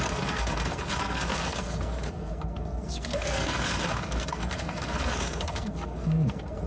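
Crinkling of takeout food wrappers and packaging, with chewing, over a low steady hum.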